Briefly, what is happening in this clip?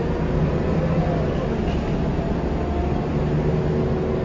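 Scania L94UB single-decker bus heard from inside the saloon while under way: the rear engine's low rumble with a whine from the driveline that rises and falls in pitch as the bus speeds up and slows.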